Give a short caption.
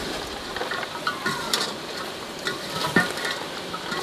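Hands mixing and squeezing chopped fresh herbs and garlic in an enamel basin.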